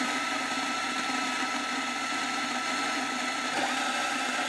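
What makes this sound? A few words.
coffee grinder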